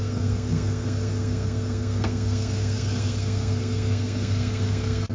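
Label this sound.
electrical hum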